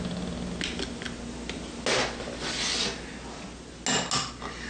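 Spatula scraping and knocking against a small glass cup: a few light clicks, a sharp knock about two seconds in, and two more knocks about two seconds later.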